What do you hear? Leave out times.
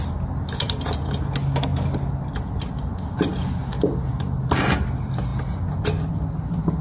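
Scattered clicks and light rattles of plastic parts and wire connectors being handled and pushed onto a mini fridge compressor's terminal pins, over a steady low hum.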